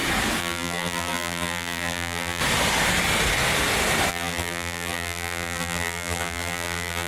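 Waterfall cascading down stepped rock ledges close by: a steady, loud rush of white water.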